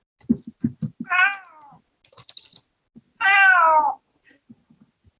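A cat meowing twice: a short meow about a second in, then a louder, longer one that falls in pitch, with a few soft clicks just before the first.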